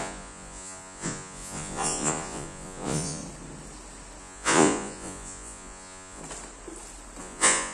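Aluminium floor panels of an inflatable boat being handled and pressed into place: a series of knocks and bumps, the loudest about four and a half seconds in and another near the end.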